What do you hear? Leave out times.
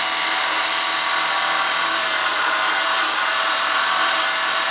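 Chisel cutting a spinning hardwood blank on a wood lathe, a dry hissing cut.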